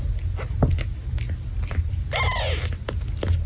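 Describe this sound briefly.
Newborn kitten giving three short, high, thin mews while the mother cat licks it clean, her tongue making small wet clicks throughout. A low steady hum lies underneath.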